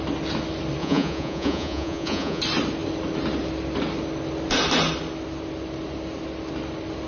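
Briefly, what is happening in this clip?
Spatula scraping and knocking against a metal kadhai in a quick series of strokes while stirring thick frying masala so it does not stick.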